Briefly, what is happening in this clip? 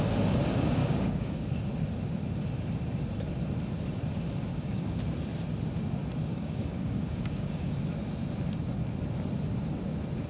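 Running noise heard inside a JR West 700 series Shinkansen car at speed.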